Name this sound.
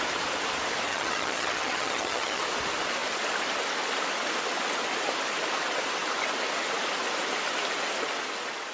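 stream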